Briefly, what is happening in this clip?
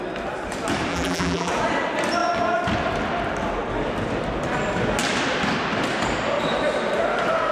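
Floorball game in a sports hall: indistinct shouting of players over repeated sharp knocks of plastic sticks and ball on the floor and boards, echoing in the hall.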